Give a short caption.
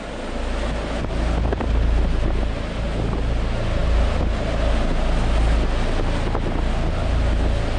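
Strong storm wind buffeting the microphone on a ship's open deck. It cuts in suddenly and runs as a loud, gusting low rumble under a rushing hiss of wind and rough sea.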